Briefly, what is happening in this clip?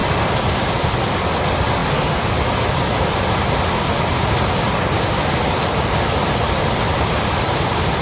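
Floodwater pouring over a river weir.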